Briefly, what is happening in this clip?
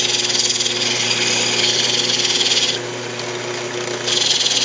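A few faint clicks.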